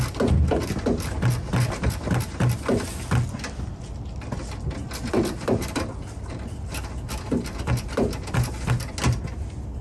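Hand tool working at the car battery in the engine bay, likely a ratchet wrench on the terminal or hold-down clamp: short strokes about three a second, in three bursts with pauses between.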